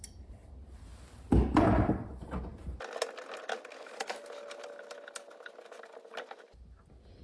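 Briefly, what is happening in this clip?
Hand work on water heater plumbing: an inline flow regulator being threaded onto a pipe fitting and a wrench put to it, giving small metallic clicks and clinks.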